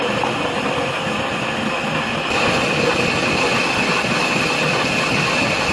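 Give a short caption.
Metal lathe running, its boring tool cutting the inner bore of a pillow block housing: a steady machine noise with a constant high whine.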